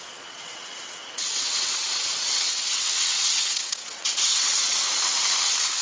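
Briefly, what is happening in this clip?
A thick block of meat sizzling loudly on a hot iron plate over a grill.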